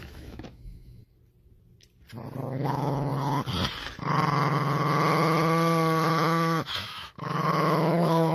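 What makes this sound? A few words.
dog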